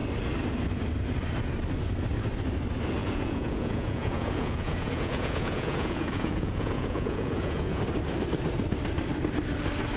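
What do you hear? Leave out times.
Double-stack intermodal well cars of a CN freight train rolling past close by: steady steel-wheel-on-rail noise with repeated clicks of the wheels over the rail joints.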